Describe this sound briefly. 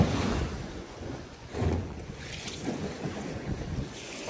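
Wind buffeting the microphone over the wash of waves around a small open boat at sea. It swells in irregular surges a few times.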